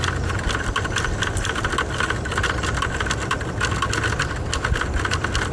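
Typing: a quick, irregular run of key clicks, several a second.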